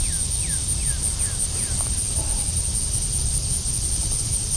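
Insects droning steadily at a high pitch, with a bird giving a quick run of about six short falling whistles in the first two seconds, over a low background rumble.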